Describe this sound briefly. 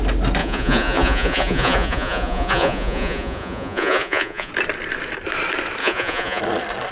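A phone being handled and dialled, with a run of irregular clicks and taps.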